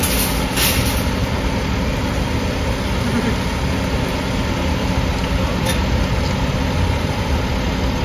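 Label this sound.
machinery hum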